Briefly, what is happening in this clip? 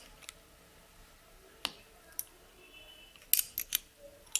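Scattered sharp metal clicks and taps from a spanner working the M6 nut that tightens an MK8 hotend into its extruder carriage.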